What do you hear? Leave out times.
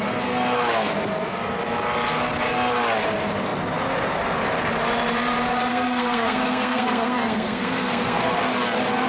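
Several WTCR touring cars, 2.0-litre turbocharged four-cylinder TCR racers, racing past at full throttle with their engine notes overlapping. Their pitch climbs and drops again and again as they change gear.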